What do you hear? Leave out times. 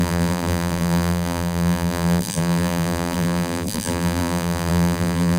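A few faint, sharp clicks from operating a laptop, some in quick pairs like double-clicks, over a low steady hum in near silence.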